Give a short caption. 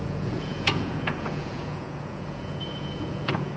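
Steel die frame of an automatic die-cutting machine clicking and knocking in a few sharp strikes as it is handled and slid into the machine on its rails, over the steady low hum of the machine.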